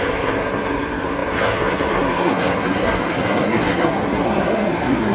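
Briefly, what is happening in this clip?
Jet engines of an easyJet Airbus A320-family airliner on final approach with gear down, a steady roar with high whining tones that slide slightly lower in pitch as it passes close overhead.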